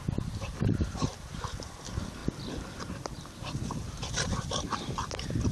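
Two dogs play-fighting on grass: short rough vocal sounds and scuffling, with scattered clicks and one sharp click about four and a half seconds in.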